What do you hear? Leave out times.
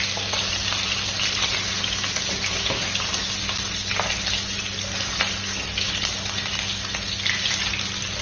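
Tilapia pieces shallow-frying in hot oil in a nonstick wok: a steady sizzle with scattered small crackles and pops, with a spatula now and then moving the fish. A low steady hum lies underneath.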